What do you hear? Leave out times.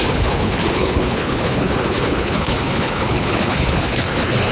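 Heavy rain falling steadily on a wet wooden balcony deck, with scattered sharp drop ticks and a few low thumps.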